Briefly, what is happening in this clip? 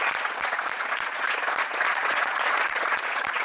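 Audience applauding steadily, many hands clapping at once.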